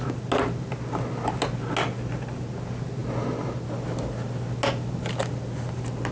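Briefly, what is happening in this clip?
Scattered small plastic clicks and snaps as a plastic pry tool works the wireless charging coil's plastic cover loose from a smartphone's frame, about eight sharp clicks spread through, over a faint steady hum.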